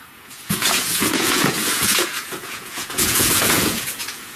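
Packaging rustling and crinkling as it is handled and pulled out of a shipping box, in a series of irregular bursts.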